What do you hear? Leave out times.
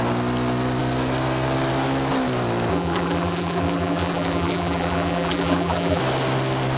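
Honda CG pushrod single-cylinder motorcycle engine running steadily under load, heard from the bike with wind and road rush over the microphone.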